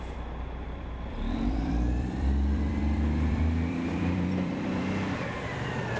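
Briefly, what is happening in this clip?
Iveco Acco side-loader rubbish truck's diesel engine running.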